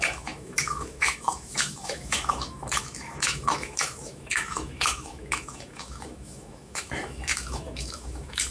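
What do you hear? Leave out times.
Close-miked biting and chewing of fried chicken drumsticks, with many irregular sharp crunches from the crispy breaded coating.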